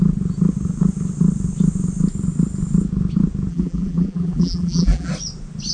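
Cat purring, a steady low rumble, while newborn kittens nurse against the mother cat.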